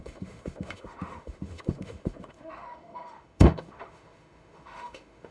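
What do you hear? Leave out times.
Large knife chopping a big fish into steaks on a wooden chopping block: a run of small cracks and knocks as the blade works through skin and backbone.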